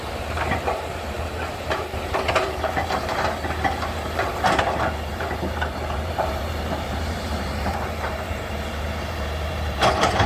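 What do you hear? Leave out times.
Hyundai 210-7 crawler excavator's diesel engine running steadily under digging load, with irregular clanks and knocks from the steel bucket working wet soil.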